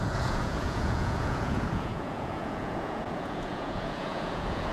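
Steady rush of wind and surf on a beach, with a heavy, uneven wind rumble on the microphone.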